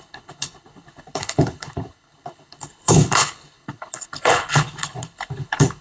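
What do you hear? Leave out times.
Laptop battery pack being taken apart by hand: the hard plastic case and the red 18650 lithium-ion cells inside it clicking, knocking and rattling as the cell pack is pulled free and handled, in irregular bursts. The loudest is a sharp snap late on.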